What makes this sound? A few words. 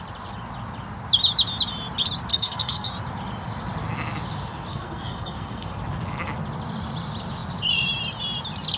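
songbird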